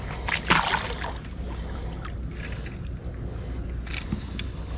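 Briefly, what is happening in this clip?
Muddy river water sloshing and splashing around a half-submerged log.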